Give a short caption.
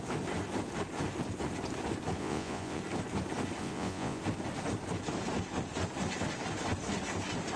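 Fintec 1107 mobile jaw crusher running under load, crushing limestone: a steady machine and engine noise with a dense, continuous rattle and knocking of rock.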